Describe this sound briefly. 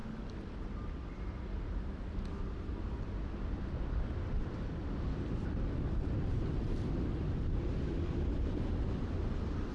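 Steady rumble and hiss of riding a bicycle along city streets: wind buffeting the microphone, mixed with road and traffic noise.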